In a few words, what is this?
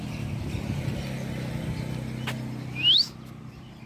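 vehicle, bird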